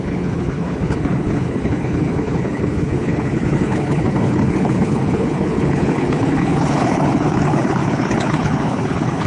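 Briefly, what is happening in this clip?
Diesel engine of a Takeuchi tracked excavator running steadily, with a few faint clanks.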